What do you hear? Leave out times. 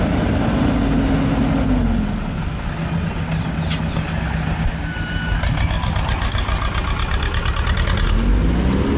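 JCB backhoe loader's diesel engine running under load, its pitch rising and falling again and again as the backhoe arm and bucket are worked.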